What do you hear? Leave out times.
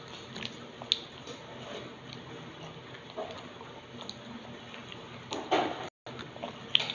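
Close-up chewing and crunching of garlic peanuts, with small scattered clicks from fingers handling the nuts.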